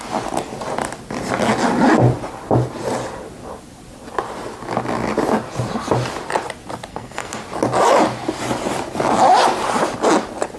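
Zipper on a fabric-covered hard carrying case being pulled open around its edges in several short rasping pulls, with pauses between them.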